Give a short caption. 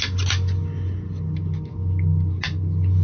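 Scissors snipping toy packaging.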